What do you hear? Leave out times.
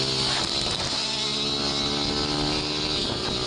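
Dirt bike engine under way, its revs climbing and falling back again and again.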